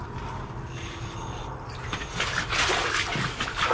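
A large northern pike thrashing and splashing in the ice-fishing hole as it is pulled up through the ice; the splashing starts about halfway through and grows louder toward the end.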